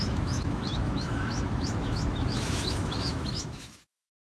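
Ducklings peeping, short high peeps about three a second, over a low steady rumble; the sound cuts off suddenly about four seconds in.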